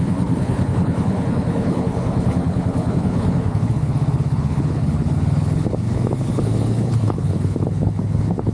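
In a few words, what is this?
motorcycle engine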